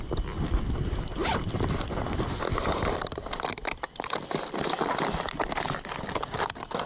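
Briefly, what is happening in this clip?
Small clicks and scrapes of fishing tackle being handled as a lure is clipped onto the line.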